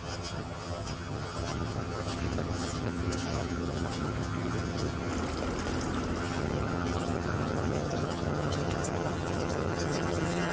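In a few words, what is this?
condenser fan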